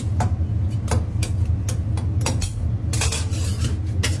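Metal candy-making tools, shears and a knife, clicking and clinking against a marble slab as a batch of hot candy is handled, in scattered sharp clicks over a steady low hum.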